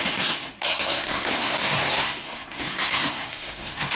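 A padded paper mailer being cut open with scissors and torn apart by hand: an irregular run of rustling and tearing noises, with bubble wrap crinkling as it is handled near the end.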